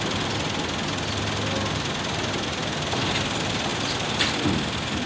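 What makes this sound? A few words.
tractor engine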